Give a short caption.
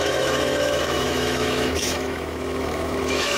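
Electric scroll saw running, its reciprocating blade cutting through a small piece of wood with a steady motor hum.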